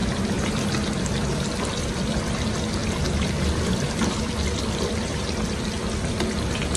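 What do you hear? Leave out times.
Chicken in coconut-milk sauce simmering in a metal pan, the sauce bubbling and sloshing as a black plastic ladle stirs and scoops through it.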